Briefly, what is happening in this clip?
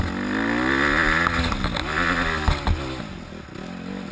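Honda CRF150R dirt bike's single-cylinder four-stroke engine revving up and down again and again as it is ridden off-road.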